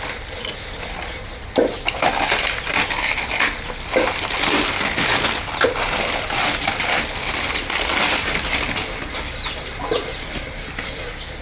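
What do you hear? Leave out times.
Plastic film wrapping crinkling and rustling in quick crackles as ceiling fan blades are pulled out of it.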